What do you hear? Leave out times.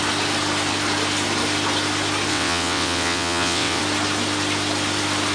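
Steady rush of running water over a constant low pump hum, unchanging throughout.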